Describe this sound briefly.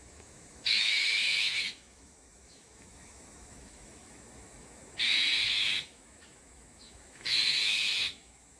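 Bull-headed shrike parent giving harsh, noisy rasping calls in defence of its nest of chicks.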